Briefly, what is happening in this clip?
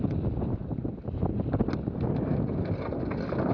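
Wind buffeting the microphone of a camera mounted at the masthead of a sailboat under way.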